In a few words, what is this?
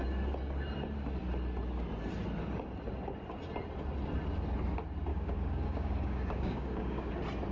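train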